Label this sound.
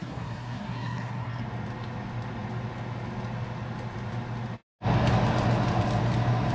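appliance hum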